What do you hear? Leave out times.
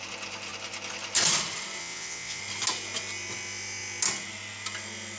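Wurlitzer Atlanta jukebox record-changing mechanism: its motor runs steadily with a low hum.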